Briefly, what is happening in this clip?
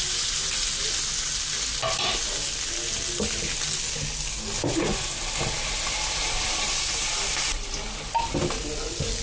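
Beef burger patties sizzling on the hot plate of an electric contact grill, a steady frying hiss.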